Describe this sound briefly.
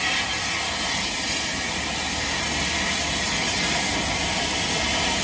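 Unrebuilt Bulleid Battle of Britain class pacific 34070 Manston starting away, with steam hissing from the open cylinder drain cocks and a quick run of regular exhaust beats. It grows steadily louder as the locomotive draws closer and passes, and ends in a deep rumble of wheels on rail.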